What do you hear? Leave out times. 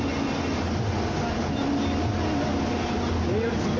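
Steady engine and road noise inside a moving bus cabin, with a voice carrying on over it.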